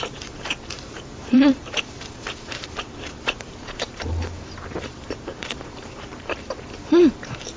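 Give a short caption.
A person chewing a mouthful of food close to the microphone, with many small wet mouth clicks and smacks.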